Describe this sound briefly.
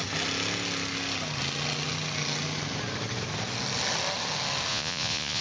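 Engines of several six- and eight-cylinder demolition derby cars running and revving together, their pitch rising and falling.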